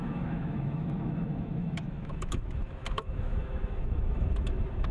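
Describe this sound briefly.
An engine running steadily with a low rumble, with scattered short clicks and rattles.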